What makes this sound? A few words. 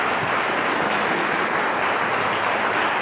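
audience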